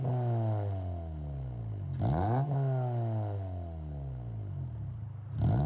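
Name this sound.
car exhaust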